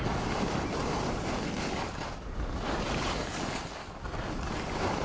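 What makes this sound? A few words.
skis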